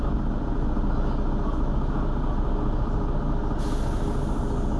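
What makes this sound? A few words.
bus engine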